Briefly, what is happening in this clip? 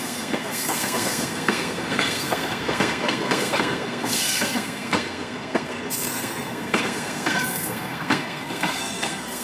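Passenger coaches of an arriving train rolling past, their wheels clattering in quick knocks over the rail joints.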